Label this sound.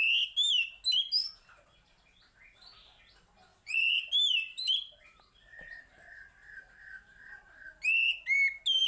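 magpie-robin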